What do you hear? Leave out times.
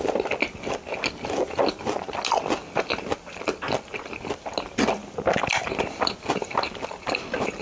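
Close-miked chewing and crunching of boneless fried chicken, with irregular crisp crackles from bite to bite.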